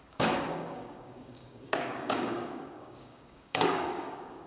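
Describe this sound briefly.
Four sharp blows of swords striking round wooden shields.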